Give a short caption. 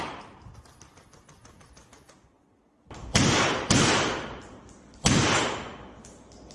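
Rifle mounted on a quadruped robot dog firing: about a dozen single shots at irregular spacing, each with a short echoing tail.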